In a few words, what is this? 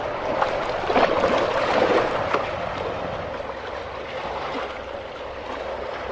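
waves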